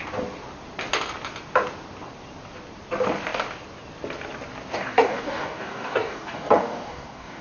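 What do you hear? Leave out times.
Footsteps and scuffs on a concrete floor strewn with debris: about a dozen irregular knocks and scrapes.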